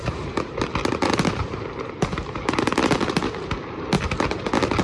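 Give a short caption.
A fireworks display going off continuously.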